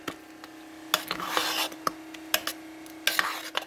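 A spoon stirring thick, creamy steel-cut oat porridge in a slow-cooker crock, in several short, irregular scraping strokes. A faint steady hum runs underneath.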